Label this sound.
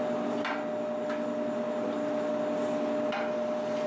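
spoon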